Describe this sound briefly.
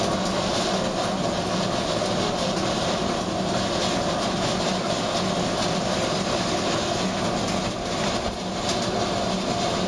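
Grape receiving hopper (conquet) with its screw auger turning, feeding destemmed red grapes: a steady mechanical running noise.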